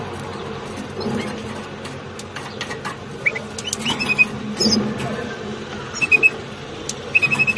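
Canary nestlings begging: short, high peeps, singly and in quick runs of several notes, starting about three seconds in and coming more often toward the end.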